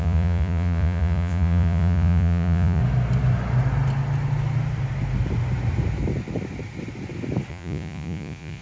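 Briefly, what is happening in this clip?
Vehicle engine and drivetrain droning low and steady as heard from inside the cab while crawling slowly along a rough dirt trail.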